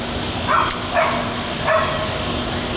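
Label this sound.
pistol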